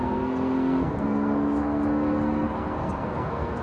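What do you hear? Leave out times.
Porsche 911 (991) Carrera 4's flat-six engine heard from inside the cabin, revving up hard under acceleration.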